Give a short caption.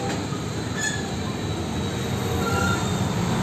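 Hino tanker trucks' diesel engines running as the trucks pull past, a heavy rumble with road noise and a few brief high-pitched squeaks.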